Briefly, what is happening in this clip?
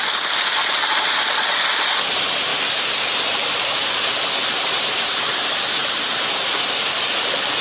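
Small waterfall splashing steadily, thin streams of water falling over stepped rock ledges onto stone.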